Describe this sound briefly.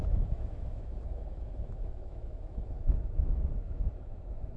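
Wind buffeting the microphone of a moving motorcycle in gale-force gusts.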